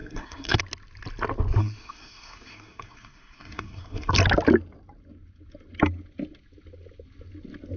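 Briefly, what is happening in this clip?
Sea water heard with the microphone under the surface: a muffled low sloshing and gurgling, with several louder sudden rushes of water noise.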